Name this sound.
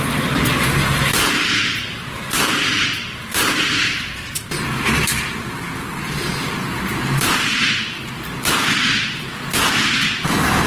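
gunshot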